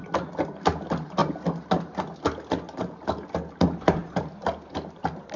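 A wooden stick beaten rapidly inside a metal pot of nkui soup, knocking against the pot and sloshing the liquid in a steady rhythm of about three or four strokes a second.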